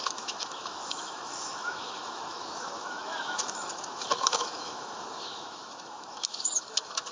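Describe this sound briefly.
A hawfinch and a smaller finch pecking and cracking sunflower seeds on a feeder tray: scattered sharp clicks of seeds and husks.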